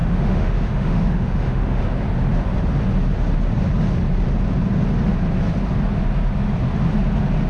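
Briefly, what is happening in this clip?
Steady in-cabin noise of a car driving at speed: a constant low engine and road rumble with wind noise.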